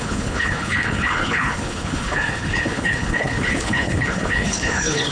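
Domestic fowl calling: a run of quick short notes, then a long, nearly level call from about two seconds in. Sharp crackles from a wood fire under cooking pots.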